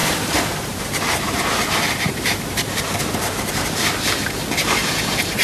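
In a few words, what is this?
paintbrush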